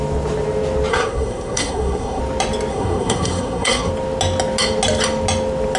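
Metal spoon clinking and scraping against a glass bowl and the rim of a steel pot as grated carrot is tipped in: a quick run of sharp clinks starting about one and a half seconds in, over a steady hum.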